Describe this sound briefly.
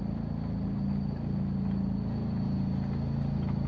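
Five-cylinder opposed-piston two-stroke diesel of a T-64 tank (5TDF) running at a steady speed.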